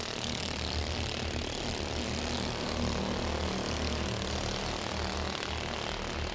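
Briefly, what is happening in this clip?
Race cars' engines running at speed on a short oval track, a steady, unbroken engine sound with no clear single pass-by.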